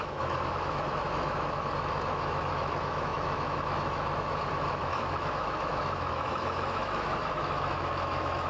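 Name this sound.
tractor engine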